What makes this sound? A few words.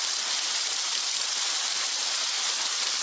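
rain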